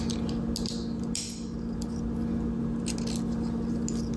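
Small metallic clicks as the arbor is turned and worked free of an Atmos 528's brass mainspring barrel, with one sharper click about one and a half seconds in. A steady low hum lies underneath.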